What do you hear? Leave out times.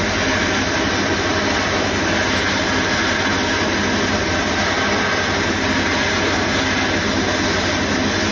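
Sandblast cabinet gun blasting abrasive with compressed air onto a steel C-clamp: a steady, unbroken hiss.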